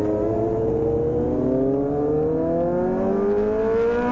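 Motorcycle engine pulling steadily under acceleration, its pitch rising evenly through the gear, over a low wind rumble.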